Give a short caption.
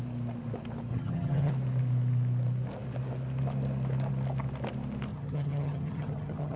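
2020 Toyota 4Runner TRD Pro's 4.0-litre V6 pulling under load at low speed up a dirt and gravel climb, its note rising and falling with the throttle. The tyres crunch and crackle over loose gravel and stones throughout.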